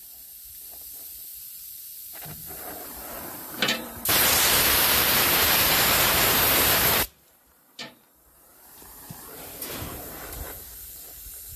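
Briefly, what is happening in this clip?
Gas-welding torch flame hissing steadily as filler rod is fed into a steel flange joint on sheet metal.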